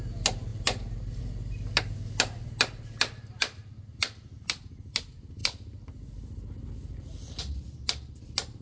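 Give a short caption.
Hammer tapping on the frame edge to fix shade netting in place.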